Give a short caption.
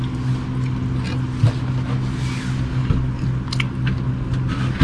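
Kitchen knife cutting and scraping through a Korean rockfish (black rockfish) on a plastic cutting board while it is filleted, with a few sharp knocks.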